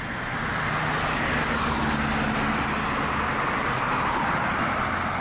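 A motor vehicle driving past on the road, getting louder to about one and a half seconds in and then fading away.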